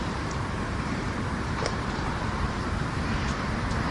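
Steady outdoor background hum of distant road traffic, with a few faint clicks.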